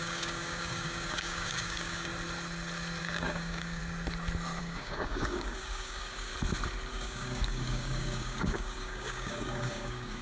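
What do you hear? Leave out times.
Boat's outboard motor running at a steady pitch.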